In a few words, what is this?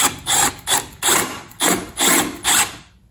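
drill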